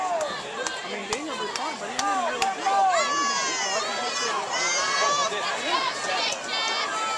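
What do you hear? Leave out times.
Football crowd and sideline players shouting and cheering over one another.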